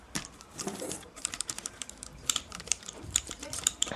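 Small plastic parts of a Lego Bionicle Antroz figure clicking and clacking as it is picked up and handled, a run of light irregular clicks.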